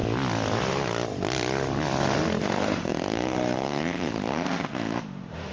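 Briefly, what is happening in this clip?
Racing sport quad engines revving up and down as ATVs pass one after another, their pitch rising and falling with each gear and throttle change.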